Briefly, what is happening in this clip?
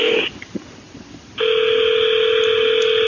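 Telephone ringback tone from an iPad held to the ear.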